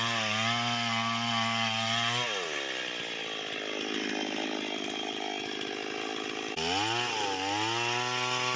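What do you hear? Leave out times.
Large two-stroke chainsaw cutting into a tree trunk at full throttle, its engine pitch sagging under load and recovering again and again.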